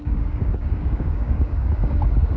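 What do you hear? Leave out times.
Car driving at speed, a steady low road rumble with heavy wind buffeting on the phone's microphone.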